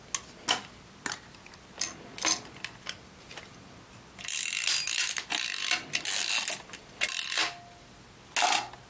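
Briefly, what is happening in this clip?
Zenit 12XP 35 mm film SLR being worked by hand.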